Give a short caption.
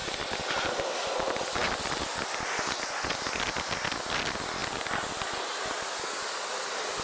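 Self-service car wash pressure-washer wand spraying a hissing high-pressure jet of water onto a car.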